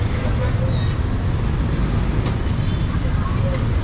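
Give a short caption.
Busy street-market ambience: a steady rumble of road traffic with people talking in the background and a few sharp clicks scattered through it.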